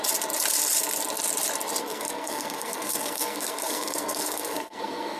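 Dry funfetti cake mix pouring from a plastic bag into a plastic mixing bowl: a soft rustling hiss with small crackles as the bag crinkles.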